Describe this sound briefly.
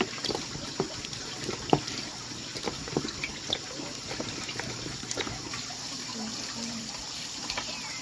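Wood fire crackling under a wok in an open brick stove: a faint steady hiss with scattered sharp pops and clicks.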